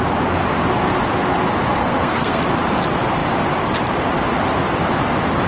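Steady outdoor background roar, an even rumble and hiss of ambient noise such as distant traffic, with no clear bird calls or splashes standing out.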